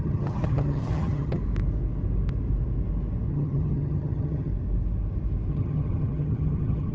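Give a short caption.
Steady low rumble of road and engine noise inside a moving car.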